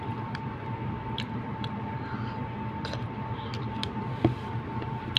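Metal spoon scooping fruit salad from a plastic cup: scattered light clicks and scrapes, with one sharper tap about four seconds in. A steady background hum runs underneath.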